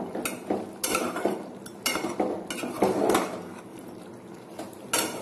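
A metal spoon scraping and clinking against the inside of a metal pressure cooker as boiled mutton pieces are stirred with chilli powder, in irregular strokes that ease off about four seconds in and resume near the end.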